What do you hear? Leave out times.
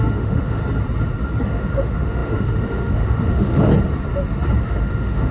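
Running noise of a JR West 289 series electric limited express, heard from inside the passenger car: a steady rumble of wheels on rail.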